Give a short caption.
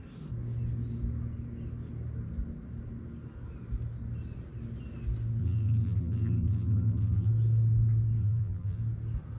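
Birds chirping over and over in short high notes.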